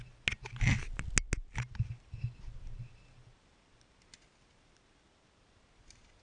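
Handling noise from a small camera being moved and set at a window: a quick run of knocks, clicks and rubbing over a low rumble. It dies away after about three seconds to near quiet, with a few faint ticks.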